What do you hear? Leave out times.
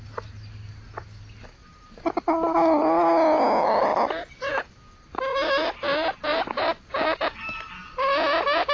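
Small chickens clucking on and off.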